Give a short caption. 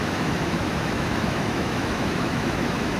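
Brooks Falls: river water pouring over the falls and through the rapids, a steady, unbroken rush.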